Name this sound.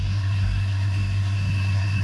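tractor engine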